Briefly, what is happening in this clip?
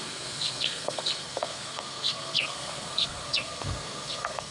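Birds chirping.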